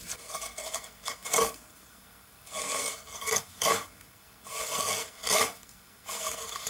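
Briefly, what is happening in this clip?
Hand carving gouge paring curled shavings from tulip tree wood: a series of short scraping cuts, one after another.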